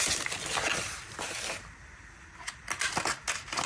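Paper banknotes rustling and a plastic binder pouch crinkling as cash is handled, with sharp clicks from the metal rings of a ring binder near the start. The handling comes in two spells, with a short lull in between.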